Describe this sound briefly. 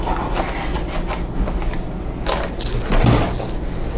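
Cardboard box and paper instruction booklet being handled: soft rustling.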